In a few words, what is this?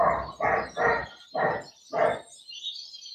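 dog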